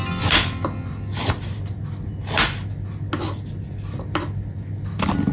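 Kitchen knife cutting through fruit into a cutting board: about half a dozen sharp knocks at irregular intervals, the loudest about two and a half seconds in.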